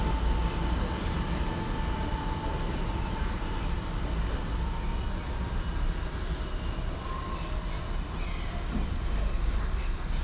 Ln., Jixiang St., Shulin Dist., New Taipei City - Traveling by train
Traveling by train, traffic sound
Sony PCM D50+ Soundman OKM II